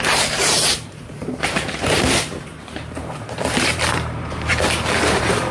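Gift wrapping paper rustling and tearing in a few separate bursts as a present is unwrapped, with a couple of short sharp sounds later on.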